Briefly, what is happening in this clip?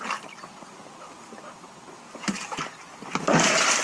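A yellow flexible plastic tub with a wet dog in it tipping over on concrete: a brief scuffle.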